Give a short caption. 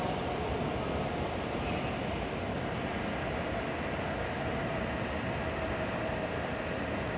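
E7 series Shinkansen train pulling in alongside the platform, a steady rolling rush with a thin high whine, growing gradually quieter as it slows to a stop.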